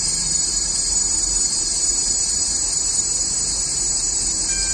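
1000 W brushless (BLDC) electric scooter hub motor spinning unloaded in reverse, giving a steady high-pitched electric whine.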